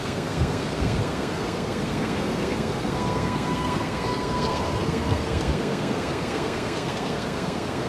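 A distant steam locomotive whistle, blown once and held for about two seconds near the middle, over a faint steady outdoor hush.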